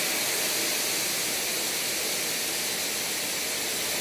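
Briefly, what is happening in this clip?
Large diamond saw blade of a WANLONG QSQ-2200/2500 block cutting machine cutting through a stone block under cooling water spray: a loud, steady hiss and grind that holds unchanged throughout.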